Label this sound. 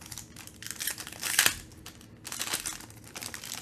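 card pack wrapper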